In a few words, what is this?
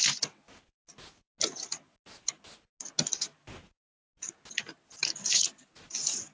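clicks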